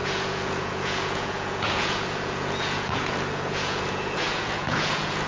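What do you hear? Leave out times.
Volleyball being struck and bouncing on a concrete court.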